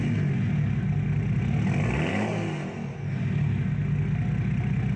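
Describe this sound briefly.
1998 Mercedes-Benz E300's 3.0-litre turbodiesel inline-six idling through a 3-inch turbo-back straight-pipe exhaust with no muffler.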